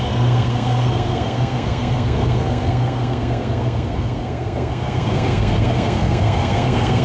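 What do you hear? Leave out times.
Guangzhou Metro Line 21 electric trains running through the station.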